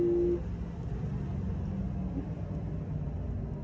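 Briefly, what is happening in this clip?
Porsche GTS engine heard from inside the cabin, pulling hard at steady high revs.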